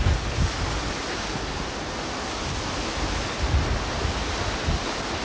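Wind blowing over the camcorder's microphone: a steady rushing hiss with irregular low buffeting gusts.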